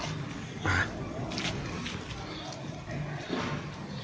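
A cat's short, single cry about a second in, over faint background noise.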